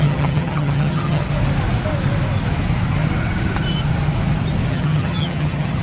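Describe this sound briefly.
Many motorcycle engines running together as a large rally rolls past, a steady dense rumble.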